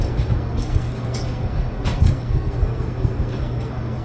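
Crab leg shells being cracked and picked apart by hand, a few short sharp cracks and snaps, over a steady low hum.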